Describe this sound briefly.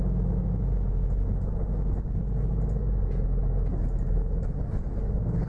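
Cabin noise inside a New Routemaster diesel-electric hybrid bus on the move: a loud, steady low drone of engine and road rumble, with faint tones above it that drift slightly up and down.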